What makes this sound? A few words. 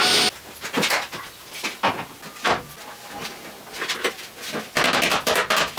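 table saw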